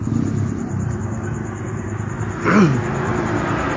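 Low steady rumble of wind buffeting the phone microphone, with one short sound that falls in pitch about three seconds in.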